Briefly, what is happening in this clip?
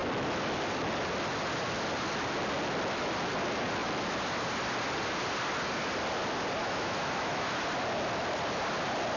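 Loud, steady rush of wind and road noise from a car moving at highway speed, with wind buffeting the microphone.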